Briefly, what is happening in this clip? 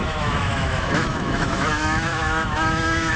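KTM 125 SX two-stroke dirt bike engine revving hard, its pitch climbing and falling over and over as the rider works the throttle and gears, with wind buffeting the microphone.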